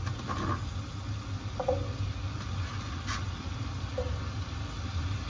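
Chopped onion frying gently in melted butter in a skillet, a faint steady sizzle, with a few light scrapes and taps as a spoon stirs it around the pan.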